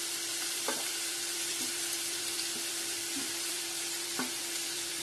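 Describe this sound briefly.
Grated onion sizzling in hot oil, the hiss starting suddenly as the onion goes into the pot. A wooden spatula stirs and knocks against the pot now and then.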